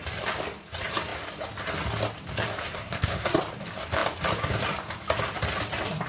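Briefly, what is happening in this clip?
Hands squeezing and mixing a wet dough of softened butter, sugar and eggs in a wooden bowl: steady, irregular squishing and scraping.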